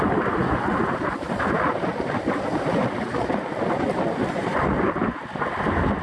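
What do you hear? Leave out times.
Wind buffeting the microphone of a bike-mounted camera on a road bike riding at about 26–29 mph, a loud, steady rushing noise that flutters unevenly.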